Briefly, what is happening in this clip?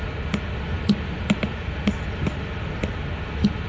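Apple Pencil tip tapping on an iPad's glass screen.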